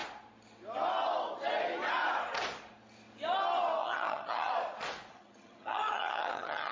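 A crowd of men chanting a short phrase together in unison, repeated about every two and a half seconds, with a sharp slap near the end of each phrase: the mourners' chanted response and rhythmic chest-beating of a Shia sineh-zani.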